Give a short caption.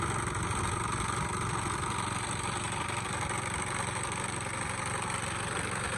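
Engine of a walk-behind two-wheel tractor with a weed-trimmer attachment running steadily while it cuts tall grass.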